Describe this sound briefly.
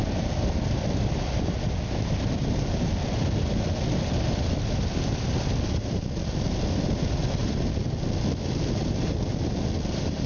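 Steady wind rushing over a handlebar-mounted camera's microphone, mixed with wheels rolling on asphalt, as a speed trike coasts downhill at speed.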